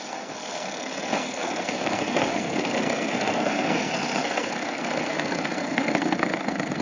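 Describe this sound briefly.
Engine and propeller of a radio-controlled Yak 54 aerobatic model plane.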